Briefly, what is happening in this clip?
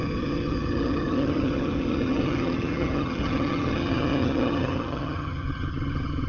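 Honda CRF250L's single-cylinder four-stroke engine running under way.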